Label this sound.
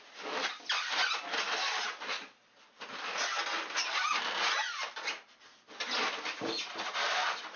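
styrofoam packing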